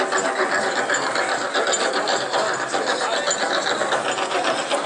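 Large crowd talking all at once, a dense steady hubbub of many voices, with many short clicks mixed in.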